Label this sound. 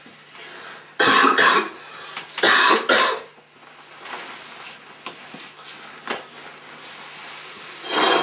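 cough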